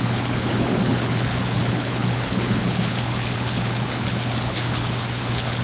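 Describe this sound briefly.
Steady rain falling, an even hiss that runs on without a break, with a steady low hum underneath.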